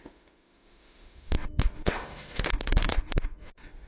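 A machine-gun firecracker string going off: a rapid, uneven run of about ten loud bangs over some two seconds, starting about one and a half seconds in.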